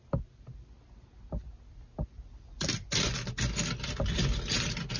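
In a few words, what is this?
LEGO pieces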